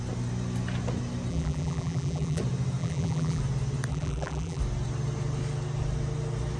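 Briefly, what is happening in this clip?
Steady low hum of an electric motor or appliance running.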